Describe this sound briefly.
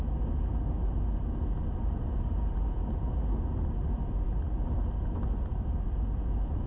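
Steady rumble of a vehicle driving along an unsealed gravel road: tyre and road noise, heaviest in the deep bass, holding an even level throughout.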